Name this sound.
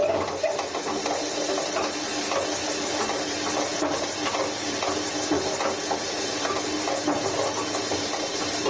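drill press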